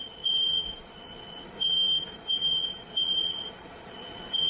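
Smoke alarm sounding, a high-pitched beep repeated about eight times with slightly uneven gaps, set off by smoke from oil frying in the pan.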